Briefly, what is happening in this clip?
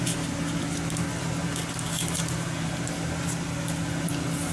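Paper being handled: fingers press and smooth a card panel down onto a card base, with a few light ticks, over a steady low hum.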